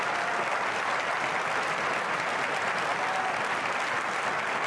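Large auditorium audience applauding steadily.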